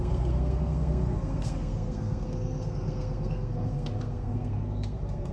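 MAZ-103 city bus under way, heard from inside the passenger cabin: the engine runs steadily beneath a high whine that slowly falls in pitch, with light rattles and clicks from the body.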